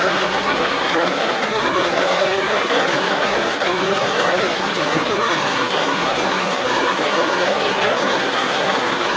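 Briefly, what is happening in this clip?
SXA55 CNC H-beam bevelling machine running, its milling cutter machining a bevel along the edge of a steel H-beam flange: a loud, steady machining noise with no breaks.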